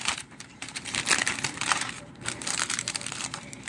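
Clear plastic shrink wrap being peeled and pulled off a Blu-ray case, crinkling and crackling irregularly with a few short pauses.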